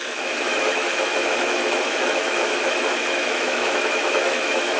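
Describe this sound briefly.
Scattered light hammer taps on a steel nail set, marking the centre of a wooden leg blank.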